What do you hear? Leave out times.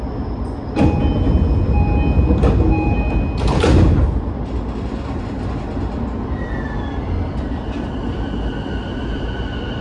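E233-5000 series door chime beeping in short repeated tones.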